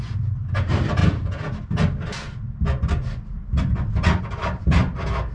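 Marker pen scratching on masking tape laid over an aluminium floor panel, a string of short uneven strokes as marks and numbers are written, over a low steady hum.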